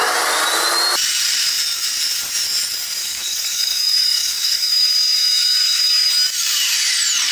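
Evolution metal-cutting chop saw with a carbide-tipped blade spinning up with a rising whine, then cutting through a steel tube with a steady high whine. About six and a half seconds in the cut is through and the blade winds down with a falling whine.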